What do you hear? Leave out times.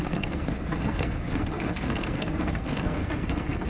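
Steady rain on a window pane: a continuous even rush, heaviest in the low range, with many scattered sharp ticks of drops striking the glass.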